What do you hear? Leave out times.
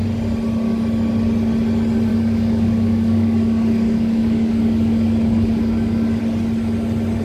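Steady low hum of a running York variable-speed-drive screw chiller, made of two humming tones that now and then fade and come back.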